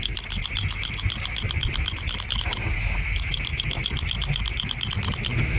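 Manual squeeze-handle hair clippers cutting hair at the nape, faint and rapid: about nine clicks a second as the blades snap shut, in two runs with a short pause about halfway through.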